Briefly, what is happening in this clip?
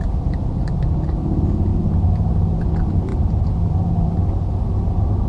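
A steady low rumble.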